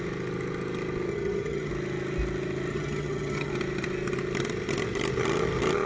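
Racing lawnmower's small engine running steadily, then from about four and a half seconds in louder, its pitch rising and falling as the throttle is worked, with a few knocks and rattles.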